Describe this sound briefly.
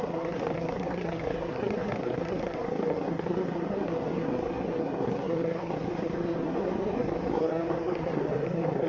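Helicopter rotor and engine running steadily in flight, a continuous hum with several pitches, heard from on board.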